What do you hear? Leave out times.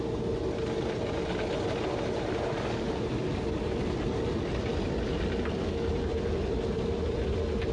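Automatic car wash running, heard from inside the car's closed cabin: a steady rumble and hum of the wash equipment and water on the bodywork.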